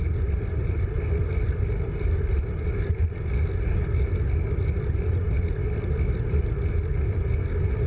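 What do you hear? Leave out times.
Steady, loud low rumble of wind and road vibration on a handlebar-mounted GoPro while a road bike rolls along a paved street.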